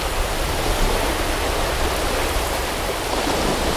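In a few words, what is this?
sea waves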